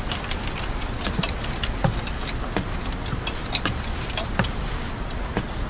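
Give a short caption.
A wheelchair being pushed across the floor, with irregular light clicks and taps from its wheels and frame, over a low steady hum.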